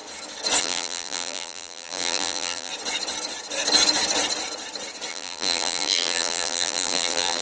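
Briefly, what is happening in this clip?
Combination lathe-mill turning the outside of a spinning metal ring, the cutting tool scraping off chips over the running machine's steady whine.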